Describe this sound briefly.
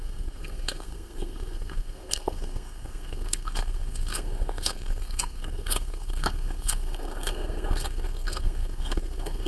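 A person chewing fried carp and green onion with the mouth close to the microphone: many small crisp crunches and wet mouth clicks, irregularly spaced.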